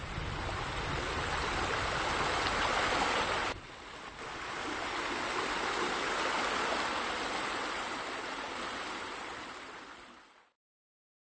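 Steady rushing-water noise, like a stream or surf, with an abrupt change about three and a half seconds in where the deep rumble drops away; it fades out into dead silence shortly before the end.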